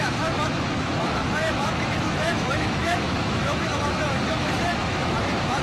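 Loud, steady roar of gas escaping and burning from an uncontrolled oil-well blowout, with a man's voice speaking underneath it.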